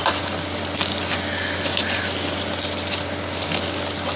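Scattered sharp clicks and light rustling from hands handling a doll and its plastic packaging. The loudest click comes about a quarter second in.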